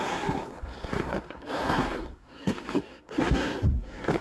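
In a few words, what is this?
footsteps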